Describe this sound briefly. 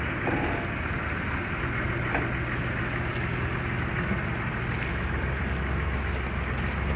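Engine of a V6 4x4 SUV running at low speed as it crawls along an overgrown track.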